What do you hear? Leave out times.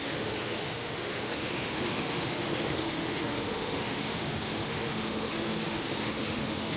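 Plastering machine running: a steady, loud rushing hiss with a faint low hum underneath, unbroken throughout, from the machine's pump and compressed air feeding gypsum plaster to the spray hose.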